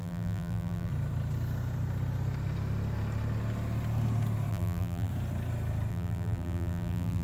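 Utility vehicle's engine running steadily while driving, a low drone.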